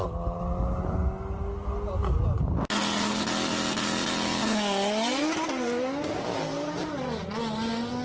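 A Volkswagen Golf hatchback's engine running with wind noise as it is filmed from a car alongside. About two and a half seconds in, a sudden change to a car launching on a drag strip: the revs are held, then waver up and down as it pulls off, then climb steadily, with a gear change near the end.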